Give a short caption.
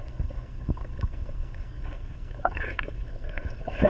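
Swimming-pool water heard through a camera held underwater: bubbling and gurgling as swimmers move past.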